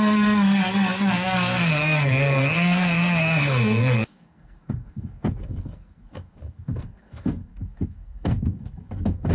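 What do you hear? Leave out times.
Handheld rotary tool grinding out the steering hole in a boat's dash panel.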